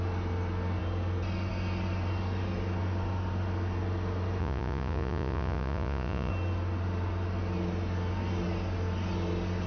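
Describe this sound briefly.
Engine of a sidewalk snow-clearing machine running at a steady speed, heard from inside its cab as a loud, even, low drone.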